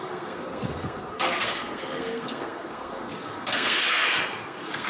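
Background chatter of a room full of people eating, broken by several short bursts of rushing noise, the longest and loudest about three and a half seconds in.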